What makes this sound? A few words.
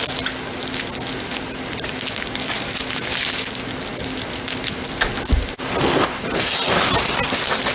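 wrapping paper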